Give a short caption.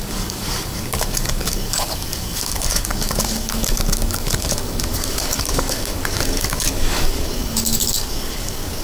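Typing on a computer keyboard: a run of quick, irregular keystrokes with short pauses between bursts.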